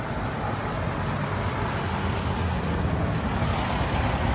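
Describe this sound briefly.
Road traffic noise.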